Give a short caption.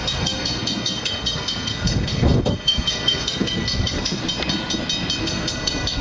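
VIA Rail Ocean passenger cars rolling past close by, their wheels rumbling and clacking over the rails.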